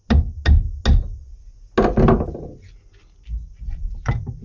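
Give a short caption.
Irregular hammer blows on a steel punch and drift, knocking apart the lift-arm shaft of a Kubota B7100 hydraulic lift unit on a wooden workbench. The sharp knocks come one by one and in quick runs of two or three, with short pauses between.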